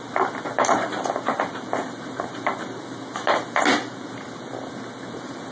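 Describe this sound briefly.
A small dog nosing and pawing at a wooden puzzle toy, with scattered light clicks and knocks as the wooden sliders and pegs shift.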